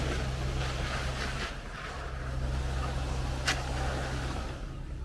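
Diesel engine of a concrete line pump running steadily while concrete is pushed through the hose, dipping briefly twice. A single sharp knock about three and a half seconds in.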